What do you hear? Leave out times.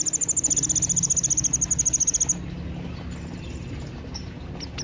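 Male kolibri ninja sunbird singing.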